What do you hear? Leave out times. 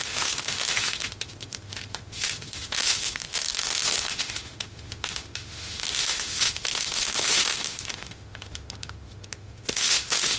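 Small sealed plastic bags of square resin diamond-painting drills crinkling as they are handled and turned in the hands, in a string of short bursts with brief pauses between them.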